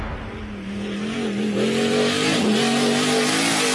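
An engine revving, its pitch climbing slowly and unevenly and growing louder toward the end.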